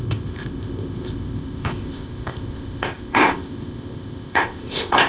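Metal spoon clicking and scraping against a ceramic plate as it pats down thick psyllium husk halwa. A few soft clicks come first, then four sharper ones in the second half, over a steady low hum.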